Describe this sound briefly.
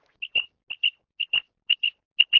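Common quail calling.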